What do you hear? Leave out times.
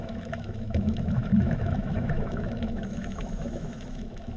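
Scuba diver breathing through a regulator, heard underwater.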